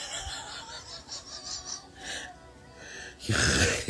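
A woman gasping for breath in wheezing laughter: faint breaths, then a loud rasping inhale about three and a half seconds in, and a voiced cry starting near the end.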